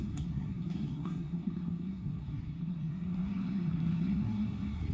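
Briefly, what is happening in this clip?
A steady low rumbling hum, with scattered small clicks and taps of jeweller's pliers and tweezers handling the pieces.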